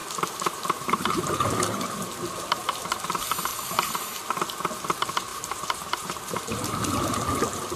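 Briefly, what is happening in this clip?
Water noise with a continuous crackle of small clicks and a few deeper rushes of water.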